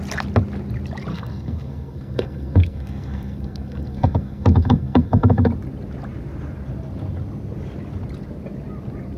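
Kayak paddle working calm water: the blade dipping and dripping, with a quick run of sharp clicks and splashes about four and a half seconds in. A steady low hum runs underneath.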